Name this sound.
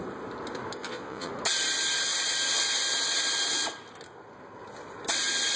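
air ratchet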